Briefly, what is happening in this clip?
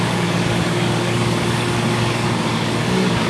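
Dingo mini tractor's engine running steadily while it drives a rotary tiller through the floor litter, its pitch shifting slightly now and then as the load changes.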